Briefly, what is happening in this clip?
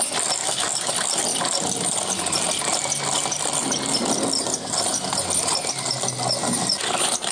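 Hand-held serrated coconut scraper grating fresh coconut flesh out of a half shell, in fast, repeated rasping strokes.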